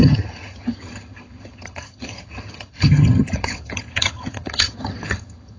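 Someone chewing and crunching a chocolate bar close to the microphone: two louder low bumps, at the start and about three seconds in, then scattered crisp crunching clicks.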